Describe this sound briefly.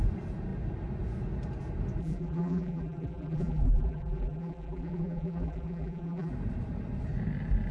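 Low, steady road and tyre rumble heard inside the cabin of a moving Tesla electric car, with no engine note, and a few small knocks from the road.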